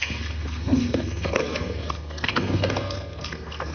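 A dog chewing food with its mouth open, wet smacking and lip-licking clicks coming quickly and irregularly.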